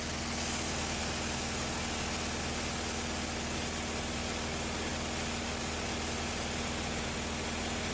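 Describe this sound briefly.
Grob G-109B motor glider's piston engine and propeller droning steadily in cruise, heard from inside the cockpit.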